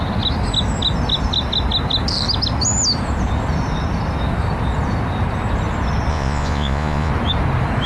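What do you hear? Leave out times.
Male bluethroat singing.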